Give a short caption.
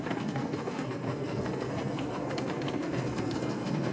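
Ride-on miniature steam locomotive passing close by.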